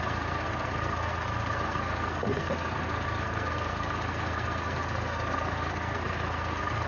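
An engine running steadily at one even speed, a constant high whine over a low hum. A brief louder sound cuts in about two and a half seconds in.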